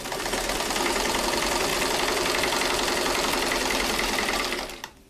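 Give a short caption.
A 1952 Singer 15-91 sewing machine stitching a seam through quilt fabric.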